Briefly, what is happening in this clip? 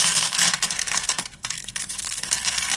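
A blade cutting through a scored bar of dry soap, the small cubes crunching and crackling off in bursts with quieter pauses between.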